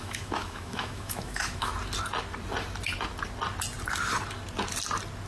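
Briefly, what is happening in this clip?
Raw pickled mud snails being eaten by hand: irregular sucking and chewing with many short, sharp clicks, over a steady low hum.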